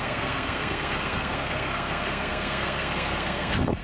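Tractor engine running slowly and steadily while reversing a hay wagon, with a few loud knocks near the end.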